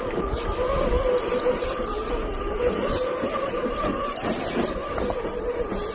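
Traxxas TRX-4 Sport RC crawler's electric motor and geared drivetrain whining as it crawls over loose rocks, the pitch wavering up and down with the throttle. A few faint clicks come through now and then.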